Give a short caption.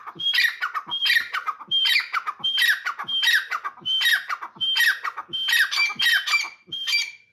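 Grey francolin calling: a few single high notes.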